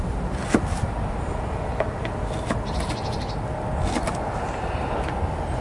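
A kitchen knife slicing shallots on a plastic cutting board: a few soft, irregular knife taps against the board over a steady low background rumble.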